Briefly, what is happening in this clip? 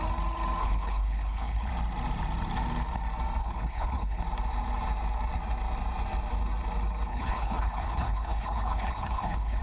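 Chang Jiang 750 side-valve flat-twin engine running steadily as the motorcycle rides at low speed over a dirt track.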